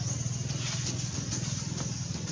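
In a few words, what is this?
engine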